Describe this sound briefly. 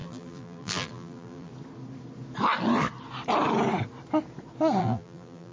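A dachshund and a Bichon–Shih Tzu mix growling and barking at each other while play-fighting, in two loud spells.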